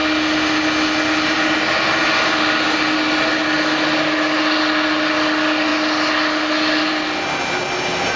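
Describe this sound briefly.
Jet engines of a Boeing 777-300 airliner running at taxi power: a steady rushing noise with a constant whine on top, the whine dropping away late on.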